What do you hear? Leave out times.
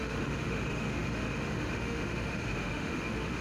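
Steady running noise of a moving car heard from inside its cabin: engine and tyre rumble on the road, with a faint thin high tone over it.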